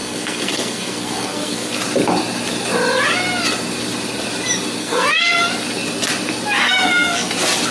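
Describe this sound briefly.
Ragdoll kittens mewing.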